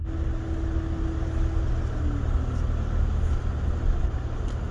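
A vehicle engine running steadily at idle: a low rumble with a hum that dips slightly in pitch about two seconds in.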